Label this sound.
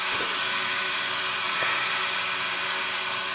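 printer part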